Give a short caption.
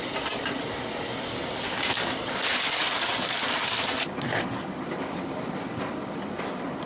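Water boiling in a saucepan.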